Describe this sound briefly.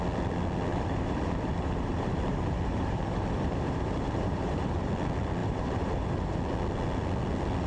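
Single-engine light propeller airplane in flight, its engine and propeller running at a steady, unchanging drone heard from a camera mounted on the wing.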